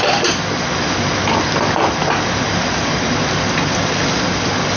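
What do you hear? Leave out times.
Corn fritters shallow-frying in hot oil in a frying pan, a steady sizzle.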